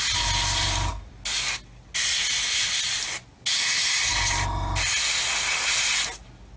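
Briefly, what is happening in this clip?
Airbrush spraying paint: a steady hiss broken by about six short pauses as the trigger is let off.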